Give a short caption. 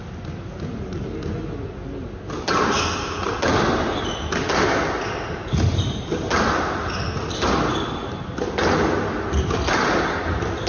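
Squash rally.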